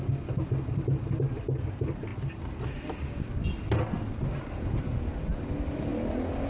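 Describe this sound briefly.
Plastic washing-machine agitator parts being handled and fitted in the tub: irregular knocks and clatter over a low rumble.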